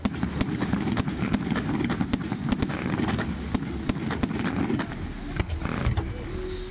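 Aerial fireworks display: a rapid, continuous run of shell launches and bursts, sharp bangs and cracks several times a second over a dense low rumble.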